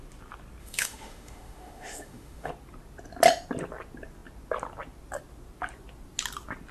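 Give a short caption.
Close-miked mouth sounds of chewing a soft whipped-cream chocolate cake: a steady run of short, sharp mouth clicks and smacks.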